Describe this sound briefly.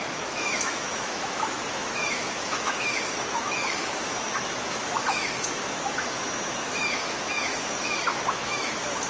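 Forest ambience of several birds calling over a steady hiss and a high steady hum. One bird gives short chirps over and over.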